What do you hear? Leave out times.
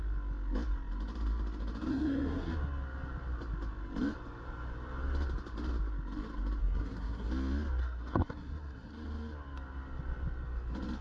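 Dirt bike engine revving up and down constantly as it is ridden.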